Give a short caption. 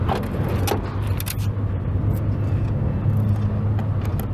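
Screwdriver and fingers working a licence plate's screws and plastic clips loose from a car's rear panel.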